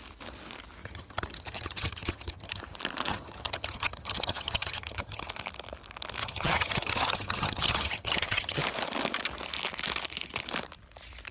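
Hands rummaging in a fabric backpack: a dense run of rustling handling noise, with two sharp knocks about six and a half and eight and a half seconds in.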